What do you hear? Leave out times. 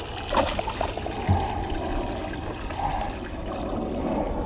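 Water trickling and pouring steadily.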